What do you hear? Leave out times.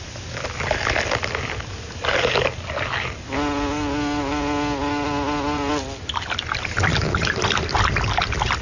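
Garden insect ambience: a steady high insect hiss with short scattered chirps.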